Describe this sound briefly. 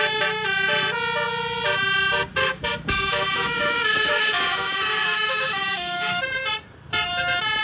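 Bus telolet horn: a multi-tone air horn playing a quick tune of changing notes with short breaks, over a steady engine hum.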